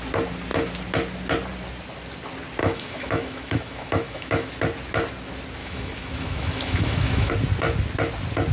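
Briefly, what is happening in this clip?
Machete (golok) chopping soft fermented coconut husk fibre against a flat chopping block to shred it into cocopeat.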